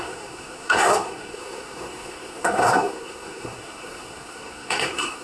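A perforated metal skimmer scrapes and stirs sliced onions in a metal kadai about five times, over the steady sizzle of the onions frying in ghee and oil. The onions are nearly golden brown and need a little more frying.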